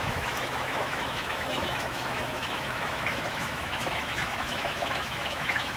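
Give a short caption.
Steady trickling and splashing of running water, even and unbroken throughout.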